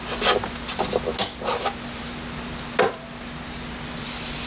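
Several light knocks and clicks of handling, then one sharp click about three seconds in: the side-mounted on-off switch of a Black Cat Lynx vinyl cutter being flipped on. A faint steady hum sits underneath.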